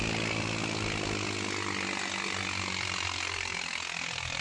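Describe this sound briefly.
Tractor's diesel engine running loud at high revs.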